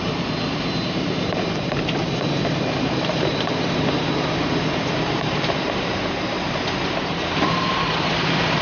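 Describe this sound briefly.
Diesel engine of a Freightliner Cascadia semi truck, heard from inside the cab as a steady low drone while the truck rolls slowly, with a few faint clicks.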